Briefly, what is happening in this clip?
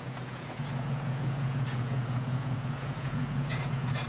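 Heavy vehicle engines running.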